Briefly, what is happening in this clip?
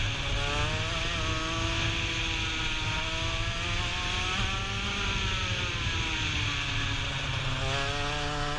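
Racing kart's two-stroke engine heard onboard at full racing pace.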